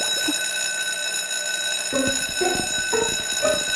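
Electric school bell ringing loudly and steadily.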